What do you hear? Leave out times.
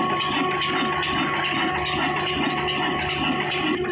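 Old Ruston Hornsby stationary diesel engine running steadily.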